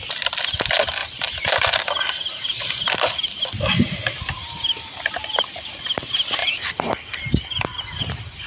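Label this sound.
chicken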